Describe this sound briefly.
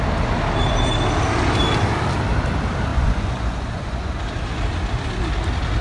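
Street traffic.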